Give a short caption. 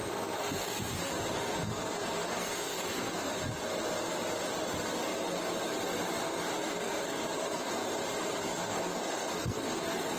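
Handheld hair dryer blowing steadily at close range, a loud even rush of air, with a few brief dips in level as it is moved about the hair.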